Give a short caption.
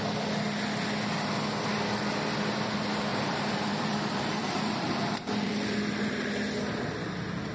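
FG Wilson P200H 200 kVA diesel generator running steadily, with a constant engine hum.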